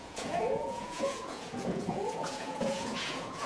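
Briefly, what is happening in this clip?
Indistinct voices over background room noise.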